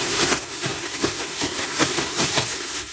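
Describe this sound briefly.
Thin plastic bag rustling and crinkling as fish are dropped in and shaken in corn flour to coat them.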